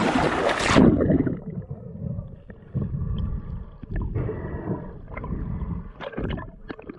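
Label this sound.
water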